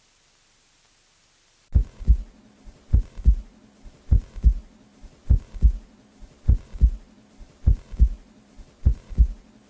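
Silence, then from about two seconds in, a steady beat of deep double thumps like a heartbeat, one pair about every 1.2 seconds with softer hits between.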